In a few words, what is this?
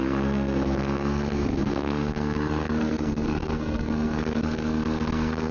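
motorcycle engine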